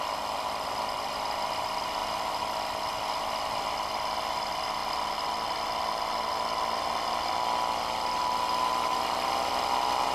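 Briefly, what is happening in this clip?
Engine of a powered paraglider trike running steadily in flight, with wind noise.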